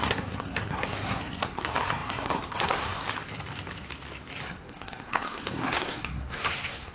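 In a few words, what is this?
plastic bag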